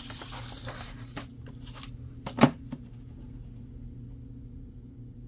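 Paper sheet rustling as it is shifted by hand, a few light clicks, then a single sharp knock of a hard object on the desk about two and a half seconds in, likely the metal ruler being laid down; quiet room tone follows.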